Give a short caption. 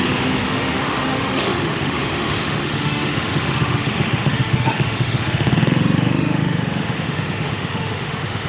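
Road traffic passing close on a bend: cars, motorcycles and a coach bus, their engines and tyres running continuously.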